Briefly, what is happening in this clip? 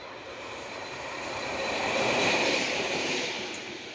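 A locomotive-hauled train passing close by a station platform.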